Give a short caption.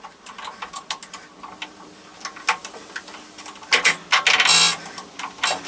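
Hand work on a metal lathe chuck: irregular metal clinks, knocks and scrapes as a wrench works the chuck and the heavy steel chuck is handled on the spindle. A few louder clattering knocks stand out.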